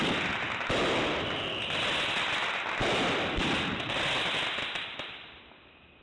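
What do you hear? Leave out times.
Consumer multi-shot firework cakes firing shot after shot: tubes launching and shells bursting, with crackling flowers.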